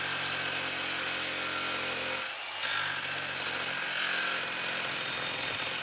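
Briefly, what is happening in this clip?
Old corded electric jigsaw cutting a wooden board with a steady whine, clearing out the corner left where two circular-saw cuts meet.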